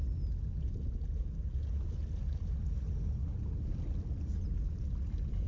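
Steady low rumble of wind buffeting the microphone, with waves washing against the jetty rocks.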